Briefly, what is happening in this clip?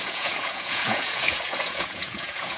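Water splashing and sloshing as laundry is washed by hand in plastic basins and buckets: wet clothes dunked, wrung and lifted out, water pouring and dripping back in. The splashes come irregularly throughout.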